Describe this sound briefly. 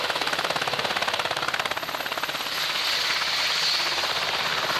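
Army medevac UH-60 Black Hawk helicopter hovering low and setting down: loud, steady turbine and rotor noise with a rapid beat from the main blades.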